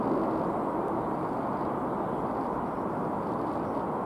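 Steady rumbling noise of an ES1P 'Lastochka-Premium' dual-voltage electric multiple unit approaching along the tracks, heard from some distance in the open air.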